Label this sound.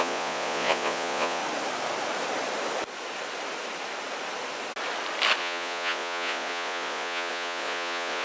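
knife chopping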